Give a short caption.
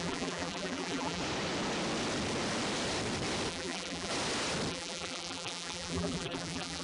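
Strong storm wind blowing across the microphone: a loud, steady rushing noise with no let-up.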